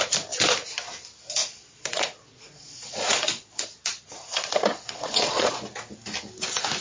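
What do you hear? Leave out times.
Close rustling of clothing and irregular knocks and clicks of someone handling things right next to the phone's microphone, in a quick uneven run.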